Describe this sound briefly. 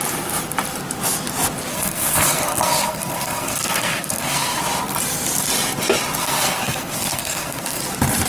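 Small hand iron sliding and pressing laminating film onto a foam airplane: irregular crinkling and scraping of the plastic film over the foam, with one sharper click late on.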